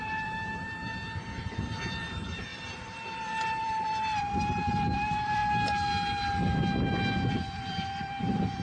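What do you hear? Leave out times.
Multiplex Funjet electric pusher RC jet in flight: its HXT 2845 2700kv brushless motor and APC 5x5 propeller give a high-pitched whine.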